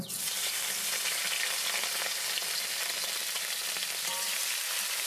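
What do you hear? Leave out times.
Pieces of kuchia (freshwater mud eel) frying in hot oil in an iron kadai.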